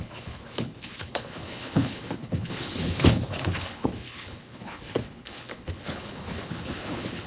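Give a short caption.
Cardboard box and packaging being handled while it is unpacked: irregular rustling, scraping and knocks of cardboard.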